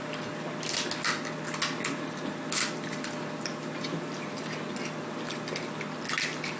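A small child chewing pani puri, with scattered short wet smacks and clicks over a low steady room hum.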